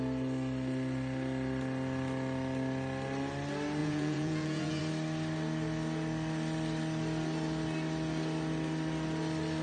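Portable fire pump's engine running hard and steady; about three and a half seconds in, its pitch rises over roughly a second and then holds higher, as the throttle is opened to drive water through the hose lines to the nozzles.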